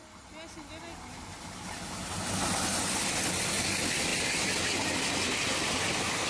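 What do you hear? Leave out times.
Diesel locomotive-hauled passenger train running through the station at speed.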